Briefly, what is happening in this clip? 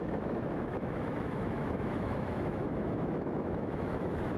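Steady rush of wind on the microphone of a moving motorcycle, with the engine and road noise running underneath.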